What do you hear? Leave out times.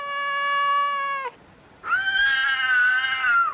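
Domestic cats caterwauling in a standoff.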